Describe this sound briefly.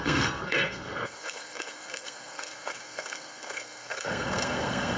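Kitchen knife slicing cherry tomatoes and garlic on a wooden cutting board. Quiet room tone is broken by a few single light taps.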